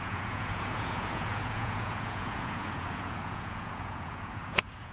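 Steady outdoor background noise: a low rumble with a constant thin high whine over it. One sharp click comes near the end, after which the background drops away.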